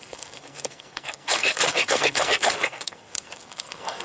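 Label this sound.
fire starting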